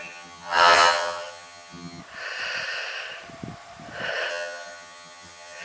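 A person breathing close to the microphone: slow, steady breaths in and out, about one every second and a half, the breath about a second in the loudest.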